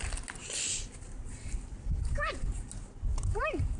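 Two short, high-pitched vocal calls, one falling in pitch about two seconds in and one rising near the end, over low rumbling handling noise.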